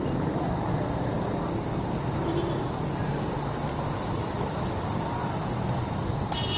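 Steady low rumbling background noise of an outdoor camcorder recording, with a brief higher-pitched sound near the end before it cuts off suddenly.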